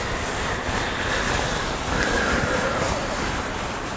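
A fabric blanket rustling and rubbing close to the microphone, as when someone towels off with it: a soft, continuous swishing with gentle swells.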